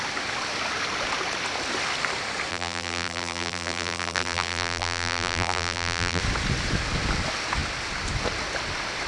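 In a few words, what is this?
kayak paddle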